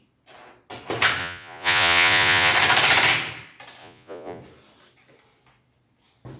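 Cordless drill-driver briefly starting, then running for about a second and a half with a fast rattle as it drives a screw into a corner of an MDF door frame, followed by a few handling knocks.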